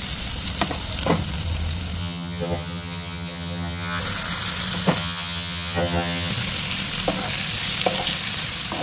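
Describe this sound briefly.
Curry masala sizzling in a frying pan as a wooden spatula stirs and scrapes through it, with scattered light knocks of the spatula against the pan.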